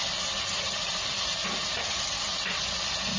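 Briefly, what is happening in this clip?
Potatoes and tomatoes sizzling steadily in a hot pressure-cooker pot, with a few light knocks, likely the spice spoon against the pot.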